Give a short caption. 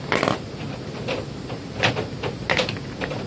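Scattered small plastic clicks and taps, irregular and fairly faint, from handling a 2005 Furby as batteries are fitted into its battery compartment.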